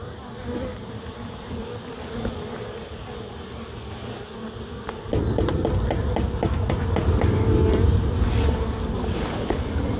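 Honeybees buzzing around open hives, a steady hum. About halfway through, a low rumble of handling noise comes in with a quick run of about nine sharp knocks, roughly four a second, and one more knock near the end.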